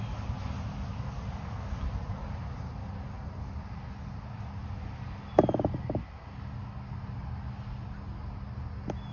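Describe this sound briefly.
Outdoor wind noise: a steady low rumble on the microphone, with faint high chirps repeating now and then.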